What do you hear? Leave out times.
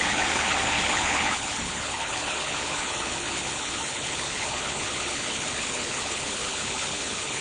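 Large band sawmill running steadily, its blade sawing through teak timber.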